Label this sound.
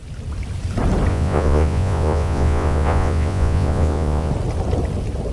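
thunder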